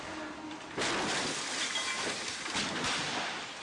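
A dump truck crashing at speed into a roadside barrier wall. The truck's engine runs until about a second in, then a sudden loud crash follows, with about three seconds of smashing and breaking noise that surges again near the end before dying away.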